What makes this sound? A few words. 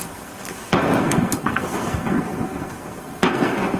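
fireworks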